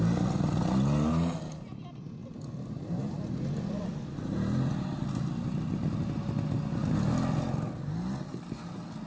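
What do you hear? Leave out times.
Trials motorcycle engines running and being blipped, the revs rising and falling several times.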